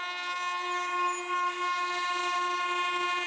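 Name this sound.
train horn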